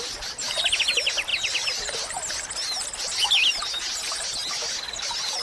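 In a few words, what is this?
bulbul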